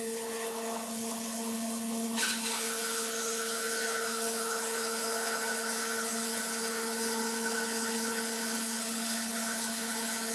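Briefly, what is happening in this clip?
C.R. Onsrud Panel Pro CNC router cutting 3/8-inch radiata pine plywood: a steady spindle whine over a high hiss.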